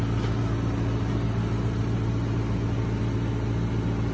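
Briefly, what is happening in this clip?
Skid-steer loader's engine idling steadily, an even low drone with no change in speed.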